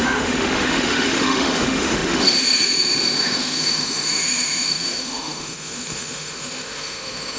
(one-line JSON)
{"title": "Český Krumlov, Tschechische Republik - nádraží", "date": "2012-08-15 13:05:00", "description": "Český Krumlov, Tschechische Republik, nádraží", "latitude": "48.82", "longitude": "14.32", "altitude": "543", "timezone": "Europe/Prague"}